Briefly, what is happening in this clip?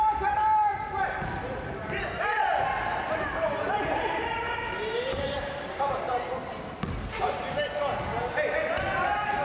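A basketball bouncing on a hardwood gym floor during wheelchair basketball play, with players' voices calling out in the echo of a large sports hall.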